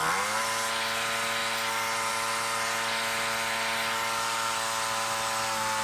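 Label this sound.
sawmill engine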